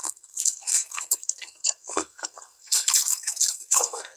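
Crunching and chewing of deep-fried crab: a run of irregular crisp crunches with short pauses between them, the loudest about a second in and again near three and four seconds.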